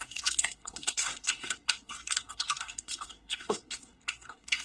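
Close-miked chewing of a mouthful of noodles: a quick run of small mouth clicks, several a second.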